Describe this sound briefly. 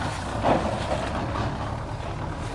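A steady low motor hum, like a vehicle engine running nearby, with soft rustling of eggplant leaves brushing against the camcorder as it moves through the plants.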